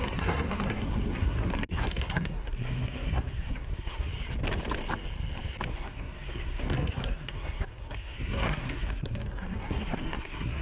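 Wind buffeting the microphone over the constant rumble and rattle of a mountain bike descending a loose, rocky trail, with short knocks from the tyres and frame hitting stones. The sound drops out for an instant about two seconds in.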